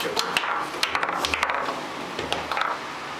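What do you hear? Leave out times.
Foosball being played: the ball clacks against the hard plastic players and rods.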